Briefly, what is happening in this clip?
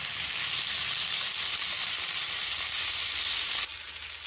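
Chicken thighs and garlic cloves frying in a skillet.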